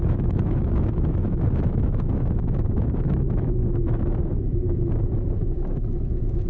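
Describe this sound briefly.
Motorcycle riding at road speed, its engine running under a steady rush of wind on the microphone.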